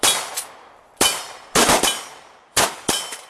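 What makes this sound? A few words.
sound effect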